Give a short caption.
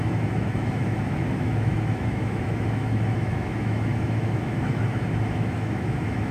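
Jet airliner's engines running at low power on the ground, heard inside the cabin as a steady drone with a strong low hum.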